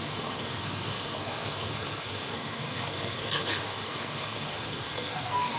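Steady sizzling hiss of a pot of rice pulao cooking uncovered on the stove as its remaining water boils off. Two sharp clicks come close together about three and a half seconds in.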